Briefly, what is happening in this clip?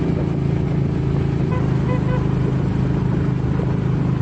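Small narrow-gauge scenic train running along its track, heard from inside the car: a loud, steady drone of motor and wheels on rail.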